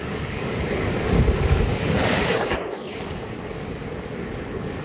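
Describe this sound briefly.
Ocean surf washing over shoreline rocks.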